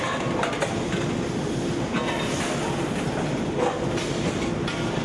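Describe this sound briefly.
Rotor aluminium die-casting machine running.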